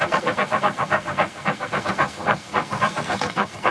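Hand-worked clay bowl bellows puffing air into a smith's furnace in a fast rhythm, about five or six puffs a second, slowing slightly and growing less even partway through.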